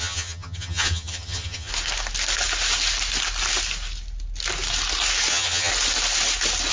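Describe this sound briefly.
Small plastic zip bags of diamond painting drills crinkling as they are handled and laid down on a sheet of paper.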